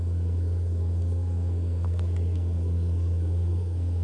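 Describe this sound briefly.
A 1997 Jaguar XK8's V8 idling, heard from inside the cabin.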